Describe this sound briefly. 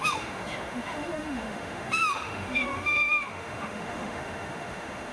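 Chimpanzees calling.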